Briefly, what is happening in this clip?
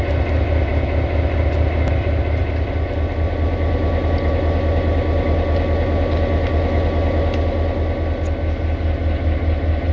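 NoHAB diesel locomotive's EMD 567 two-stroke engine idling steadily with a fast, even low throb.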